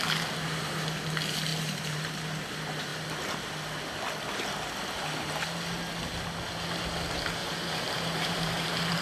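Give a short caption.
Jet ski engine running under way over a hiss of spray and wash.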